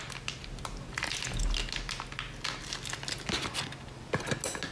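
Thin plastic sauce bag crinkling and crackling in the hand as chili sauce is squeezed out of it, a scattered run of light crinkles and clicks.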